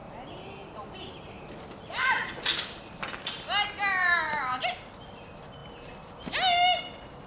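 A dog's high-pitched, excited barks and yelps while running agility weave poles, in three bursts: a short one about two seconds in, a longer cry falling in pitch around the middle, and another short one near the end.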